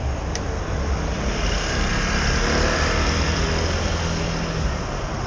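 A motor scooter passing close by: its engine sound swells and fades over a few seconds, loudest just past the middle, over a steady low rumble of city traffic.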